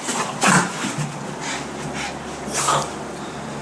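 Boston terrier making short breathy huffs while it jumps about, the loudest a little under a second in and another near three seconds.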